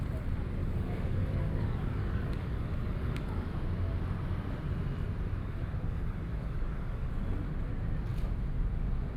New Taipei City, Taiwan - SoundWalk
Yonghe District, New Taipei City, Taiwan, 7 December, 17:05